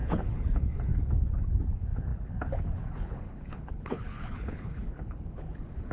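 Wind buffeting the action-camera microphone on an open-ocean kayak, with a steady low rumble of wind and water and a few light clicks and knocks.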